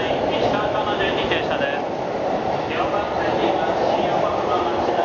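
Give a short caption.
JR East E233-1000 series electric commuter train pulling out of a station and running close past the platform, a continuous loud rolling rush of wheels and cars as it gathers speed.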